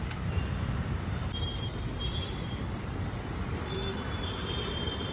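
Steady street traffic noise, a continuous low hum of passing road vehicles, with faint high tones around the middle and near the end.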